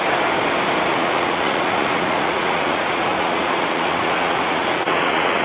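Steady, even rushing noise with no distinct events; about four and a half seconds in, the highest part of the hiss drops away.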